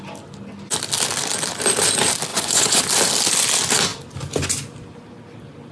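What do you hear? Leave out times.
Metal clinks and clanks as a small wrench and bolts knock against a steel grill leg bracket during assembly.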